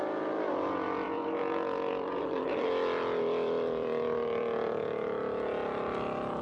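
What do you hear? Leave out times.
A street-racing car's engine held at high revs.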